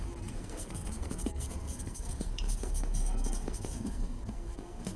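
Pencil writing on a spiral-bound paper notepad: a run of short strokes and light ticks as words are written out.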